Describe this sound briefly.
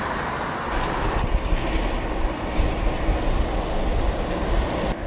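Traffic and wind noise heard from a bicycle riding along a highway beside heavy trucks.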